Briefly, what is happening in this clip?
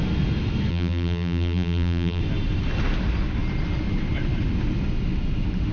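Steady low rumble inside the cabin of a Boeing 777-200LR rolling on the ground after landing: engine and rolling noise heard through the fuselage.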